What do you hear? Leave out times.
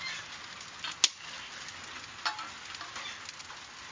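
Wood fire crackling with a steady hiss under a boiling pot, scattered with small pops.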